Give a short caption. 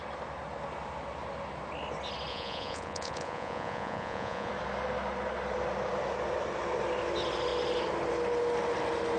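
Highway traffic on an elevated road: a truck passing.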